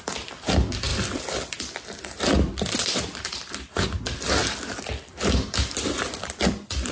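Hands squishing, pressing and folding a large lump of sticky slime studded with foam beads: wet squelches and crackles at irregular intervals, swelling each time the slime is squeezed.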